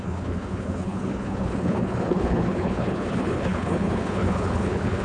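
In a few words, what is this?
airship engine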